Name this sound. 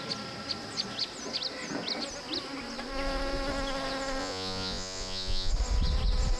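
bee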